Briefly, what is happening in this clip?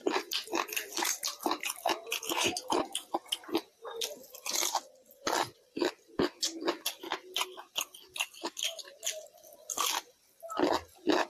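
A person chewing and smacking wet mouthfuls of chicken curry and fried rice, with many quick, irregular smacks and clicks.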